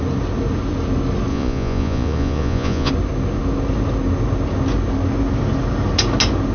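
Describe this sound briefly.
Narrow-gauge train running.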